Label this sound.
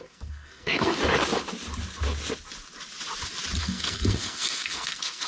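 brush rustling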